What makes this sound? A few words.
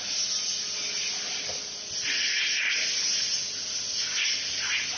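spray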